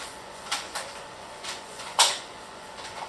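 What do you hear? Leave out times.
Scattered light knocks and clicks of kitchen things being handled, irregularly spaced.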